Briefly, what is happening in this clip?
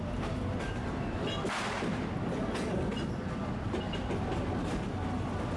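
Narrow-gauge amusement-park train rolling steadily, heard from aboard.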